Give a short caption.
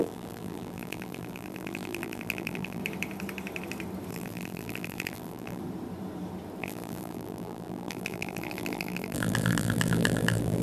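Paint mix being stirred in a small plastic cup with a thin stir stick: faint, quick runs of soft ticking and scraping as the stick works through the thick paint and against the cup wall.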